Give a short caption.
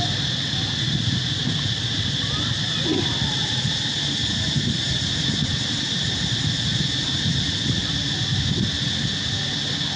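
Steady, high-pitched insect chorus, crickets or cicadas, droning without a break.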